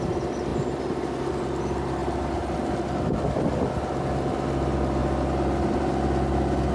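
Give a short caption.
Aquatic weed-harvester boat's engine running steadily as the boat moves along, its stern paddle wheels churning the water.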